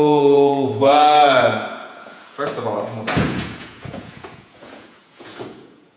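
A voice holds a drawn-out, sung "ooh" for the first couple of seconds. Then an apartment entry door is opened, with a couple of sharp knocks from the latch and door, followed by a few fainter knocks.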